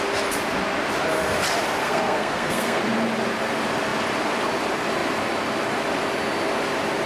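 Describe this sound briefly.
CNC steel-sheet leveling and shearing line running.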